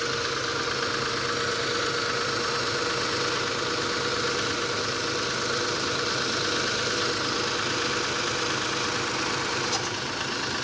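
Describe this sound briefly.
Force Sanman 5000 tractor's diesel engine working hard under load as it strains to pull a heavily loaded soil trolley out of soft ground.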